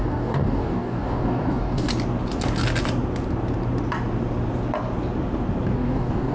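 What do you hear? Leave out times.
Scattered knocks and clinks of dishes, utensils and containers being handled during food prep, over a steady low hum.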